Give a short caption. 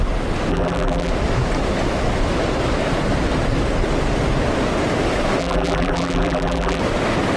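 Steady rush of ocean surf and breaking waves, with wind buffeting the microphone.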